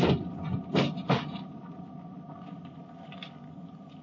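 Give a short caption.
Road and engine noise inside a moving car's cabin.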